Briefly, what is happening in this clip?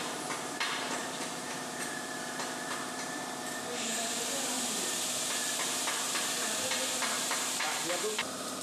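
Stick (SMAW) arc welding on steel bar: the electrode arc crackles as it is struck.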